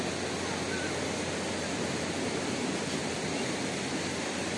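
Steady roar of ocean surf breaking on a sandy beach.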